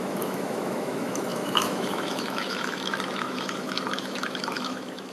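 Coffee poured from a glass server into a stainless steel mug, with splashing and bubbling. It starts with a sharp clink about one and a half seconds in and stops about four and a half seconds in.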